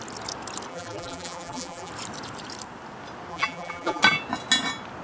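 Beer poured from a bottle into a cast iron Dutch oven full of stew, a steady splashing pour. About three and a half seconds in come several sharp metallic clanks as the Lodge 12-inch cast iron lid is set on the pot with a lid lifter.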